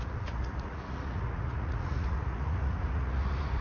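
Steady low rumble of outdoor background noise, with a few faint clicks.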